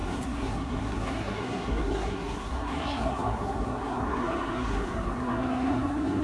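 Seagull Extra 300 radio-controlled aerobatic model plane flying, its engine and propeller buzzing steadily. The pitch dips about two seconds in, climbs again and holds, then drops near the end.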